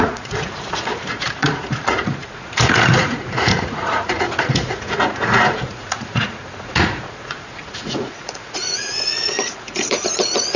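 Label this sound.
plastic toy parts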